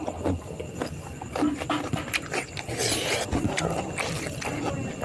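A person eating rice and chicken by hand: chewing and lip-smacking with many short wet mouth clicks, and a brief hiss about three seconds in.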